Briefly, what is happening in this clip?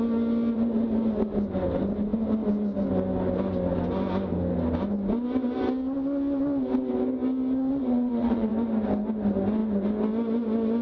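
Racing car's engine heard from inside the cabin, driven hard: its note climbs under acceleration and drops sharply at gear changes, rising and falling repeatedly as the car brakes for corners and accelerates out of them.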